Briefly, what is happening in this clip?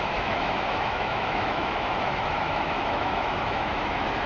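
Steam-hauled passenger train passing at speed behind LNER K4 class three-cylinder 2-6-0 No. 61994 The Great Marquess.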